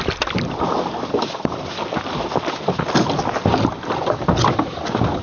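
Kayak moving across a lake: irregular water splashes and paddle sounds against the hull, with wind buffeting the microphone.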